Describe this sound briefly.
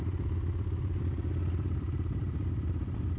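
Yamaha Raptor 700 quad's single-cylinder four-stroke engine running steadily at low revs, a fast even thumping with no revving.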